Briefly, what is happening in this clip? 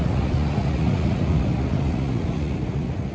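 Sea surf breaking and washing over shoreline rocks, in long swells that rise and fall as each set of waves comes in. One brief sharp click late on.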